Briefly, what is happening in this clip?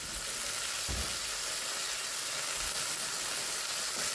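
Long beans and egg sizzling as they stir-fry in a wok.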